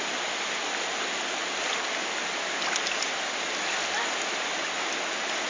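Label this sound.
river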